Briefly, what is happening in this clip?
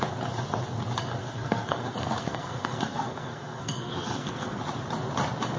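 Wire whisk beating dhokla batter fast in a glass bowl, the wires clicking rapidly against the glass, over a steady low hum. The batter has just had Eno fruit salt stirred in and is being whipped quickly while it aerates.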